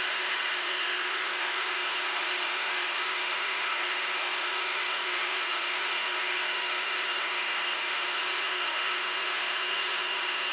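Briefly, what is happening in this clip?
Proxxon MF 70 mini milling machine, converted to CNC, running its spindle with a steady whine while a small cutter mills aluminium plate.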